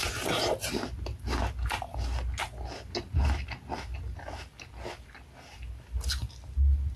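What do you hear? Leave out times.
A crisp raw apple being bitten and chewed, several sudden crunching bites with smaller chewing crunches in between.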